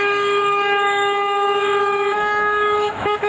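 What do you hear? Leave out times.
Semi-truck air horns blowing long, held blasts as the trucks pass in convoy, several horns of different pitch sounding one after another and overlapping, over the rumble of diesel engines.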